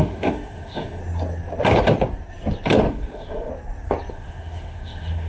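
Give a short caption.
A Suburban's running board being pried and pulled off the side of the truck: a few sharp cracks and snaps as it comes loose.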